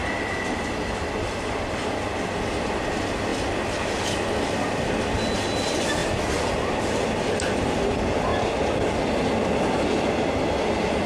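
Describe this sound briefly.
Container freight train's loaded flat wagons rolling past, a steady noise of wheels on rails that grows slightly louder.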